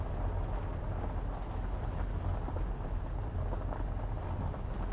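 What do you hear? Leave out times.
Car driving on a country road: a steady low rumble of tyres and engine.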